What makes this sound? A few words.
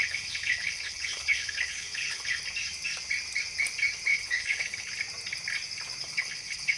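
dog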